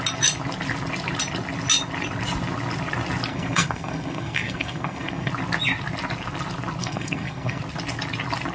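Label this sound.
pots and pans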